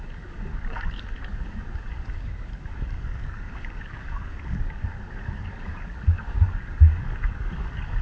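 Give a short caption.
Muffled underwater ambience picked up by a submerged action camera.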